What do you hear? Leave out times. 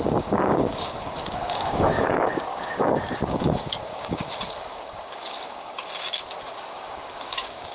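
Bicycle riding over an uneven lane.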